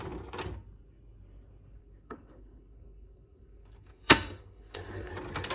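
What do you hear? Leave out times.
Plastic ink cartridges being unlatched and handled in a Canon PIXMA MG2960's print carriage.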